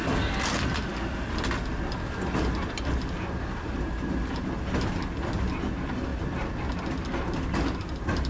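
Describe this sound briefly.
Vintage two-axle tram running along the track, heard from the driver's cab: a steady low rumble from the running gear with frequent sharp clicks and knocks as the wheels pass over rail joints.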